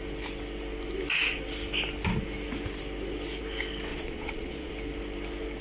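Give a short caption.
Oiled hands squeezing and pinching soft, sticky pastry dough into small balls, making faint squelching sounds.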